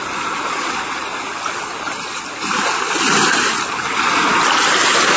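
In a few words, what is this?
ocean waves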